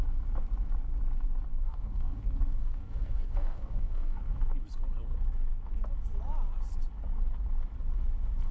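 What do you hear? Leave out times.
Vehicle driving slowly on a gravel road: a steady low rumble of engine and tyres throughout.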